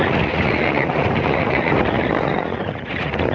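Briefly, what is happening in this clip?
Wind rushing over the microphone with road noise from a vehicle travelling at speed along a highway.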